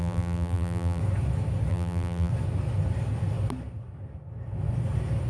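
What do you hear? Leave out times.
Steady low rumble of a home's air conditioning running.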